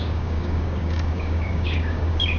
富世村, Sioulin Township - Small village
In the woods, Cicadas sound, Birdsong sound, The weather is very hot, Small village, Noise from nearby factories
Zoom H2n MS+XY
Sioulin Township, 花4鄉道, 27 August 2014